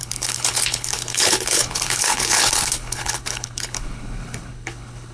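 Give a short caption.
A handful of baseball trading cards shuffled and slid against one another in the hands.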